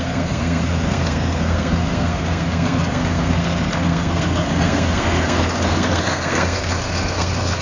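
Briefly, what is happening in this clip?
Yanmar AW70V rice combine harvester running steadily while cutting rice, its diesel engine and threshing machinery making a low pulsing drone.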